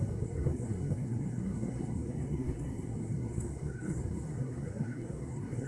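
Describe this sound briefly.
Steady cabin noise of a Boeing 737-800 on its descent to land: the low rumble of its CFM56-7B engines and airflow, heard from a window seat over the wing, with a few faint steady tones.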